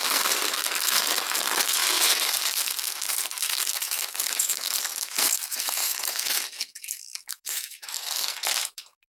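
Thin clear plastic LEGO parts bag crinkling as it is handled and emptied of bricks. The crinkling is continuous for about seven seconds, then comes in shorter bursts and stops near the end.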